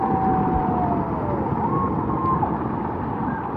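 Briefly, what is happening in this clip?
Spray-jet water splashing down onto wet swim shorts and a river tube, a rushing hiss full of sharp droplet patters and clicks.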